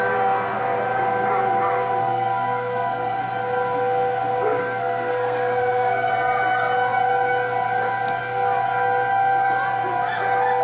Civil Defense Tornado Sirens and Dogs Howl
Birds are chirping and a light breeze blows. Church bells can be faintly heard in the background. Then, starting with a low moan and rising to a high-wail, the civil defense (or tornado warning or air-raid or tsunami warning) sirens sound as the horn rotates and creates a doppler effect. The dogs in the neighborhood begin to howl and bark along. Sirens continue for several minutes until everything returns to normal.
air-raid, bark, civil-defense, defense, disaster, dog, emergency, howl, raid, signal, tornado, tsunami